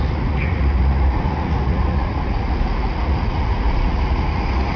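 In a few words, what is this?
bus engine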